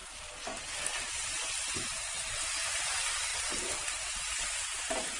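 Chopped tomatoes and onions frying in hot oil in a non-stick pan, a steady soft sizzle as they are stirred in with a spatula.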